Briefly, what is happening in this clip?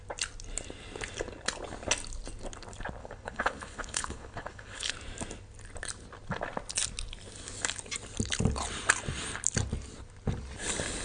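Close-miked eating sounds: a person biting and chewing a meal of tandoori chicken, butter chicken and naan.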